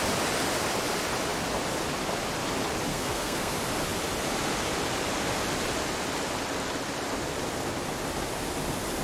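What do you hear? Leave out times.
Storm ambience.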